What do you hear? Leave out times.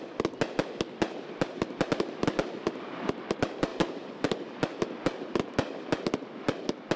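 A 1000-gram Mayhem consumer firework cake firing shot after shot.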